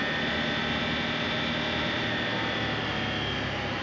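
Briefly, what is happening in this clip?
Triumph motorcycle engine running under way, with wind noise over the bike.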